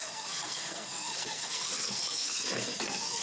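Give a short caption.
Radio-controlled scale crawler truck passing close through shallow creek water.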